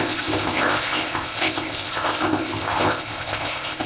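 Sugar syrup bubbling and sizzling in a non-stick frying pan as fried shakkarpare are stirred through it, with a spatula scraping the pan about five times. The syrup is cooking down to coat the pieces, and the stirring keeps them from sticking.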